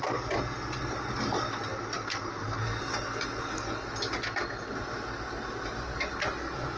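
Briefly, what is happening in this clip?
Laptop keys and touchpad clicked in short, sharp, irregular clicks.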